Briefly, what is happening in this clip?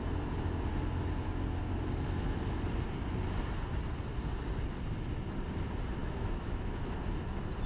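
Motorcycle riding steadily down a highway: its engine running at a constant speed under a heavy, even rush of wind on the camera microphone.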